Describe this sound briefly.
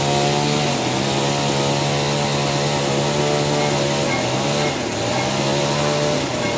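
Sawmill cutting through a trembesi (rain tree) log.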